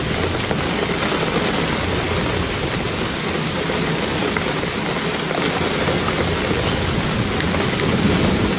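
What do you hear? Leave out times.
Steady rain falling, with rolling thunder.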